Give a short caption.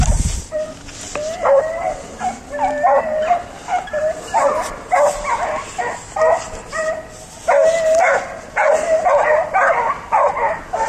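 Canines barking and yipping in rapid bouts of short, high calls.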